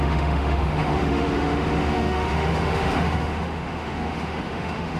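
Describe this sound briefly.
Cab noise of a 1951 Land Rover Series 1 under way: its four-cylinder petrol engine and drivetrain running with a steady low drone.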